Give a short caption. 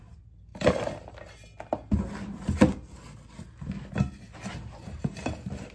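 A metal scoop scraping and knocking in a cardboard box of crumbled fertilizer spikes. There are irregular clinks and scrapes as it digs through the powder and clumps and tips them into a plastic tub.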